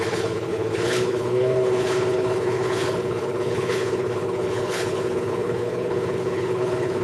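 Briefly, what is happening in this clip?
Brabham BMW BT52's 1.5-litre turbocharged BMW inline-four Formula One engine running at a steady idle.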